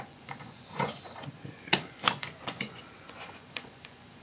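Clicks, taps and light rattles of multimeter test leads and their plastic probes being handled and untangled, with a short high-pitched squeak lasting about a second, starting about half a second in. The handling noises thin out after about three seconds.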